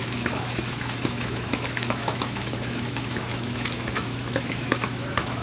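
Cornbread batter sizzling and crackling in a hot greased cast iron skillet as it is poured in, with many small scattered pops. The sizzle is the sign that the skillet is preheated enough to give the cornbread a crusty bottom.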